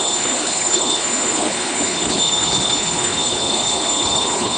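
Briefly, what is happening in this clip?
Electric pressure washer running and spraying water onto a car's body panels: a steady high whine with the hiss of the spray.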